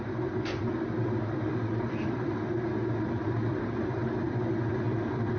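Steady low hum of a running kitchen appliance, with a single sharp click about half a second in.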